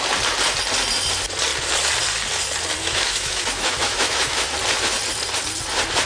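Cornflakes poured from a plastic bag into a ceramic bowl: a continuous dense rattle of flakes landing, mixed with the crackle of the bag.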